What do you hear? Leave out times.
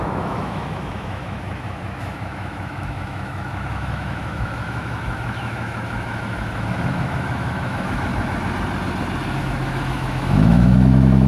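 Isuzu Deca six-wheel dump truck's diesel engine running fairly quietly.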